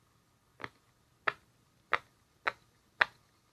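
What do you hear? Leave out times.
Silicone pop-it fidget toy's bubbles popping one at a time under a finger.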